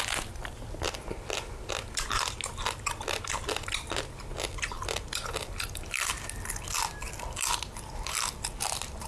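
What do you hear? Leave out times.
Close-up crunching and chewing of crispy roast pork skin: many sharp, irregular crunches as it is bitten and chewed.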